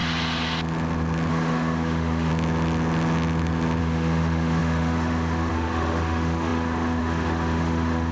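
Cessna 172P's four-cylinder Lycoming engine and propeller droning steadily in the cabin in flight; a higher hiss above the drone drops off about a second in.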